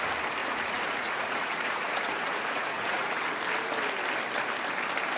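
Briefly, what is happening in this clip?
A large audience applauding: dense, steady clapping with no let-up.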